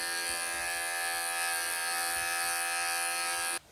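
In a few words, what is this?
pet clippers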